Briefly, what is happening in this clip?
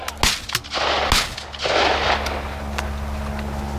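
Shotguns firing.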